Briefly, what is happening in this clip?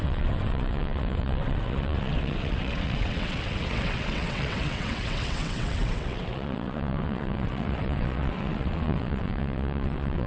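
Steady street ambience of passing vehicles, with wind on the microphone.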